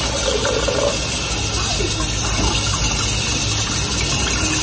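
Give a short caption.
Kitchen faucet running in a steady stream into a stainless-steel sink, the water splashing over raw pork chops rinsed by hand under it.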